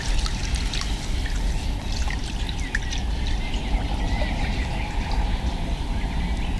04:00 Berlin, Buch, Mittelbruch / Torfstich 1 - pond, wetland ambience
early morning ambience, a creature is investigating the hidden microphones again.
Deutschland, 15 May 2021